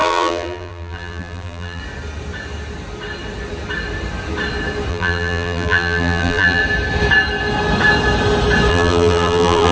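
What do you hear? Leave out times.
Approaching Coaster commuter train sounding its horn for the grade crossings: about nine chords, long and short.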